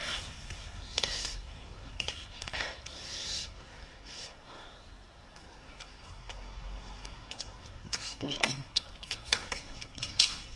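Metal fork and spoon clinking and scraping against a ceramic plate of noodles in many short, irregular clicks, with a few brief slurps of noodles in between.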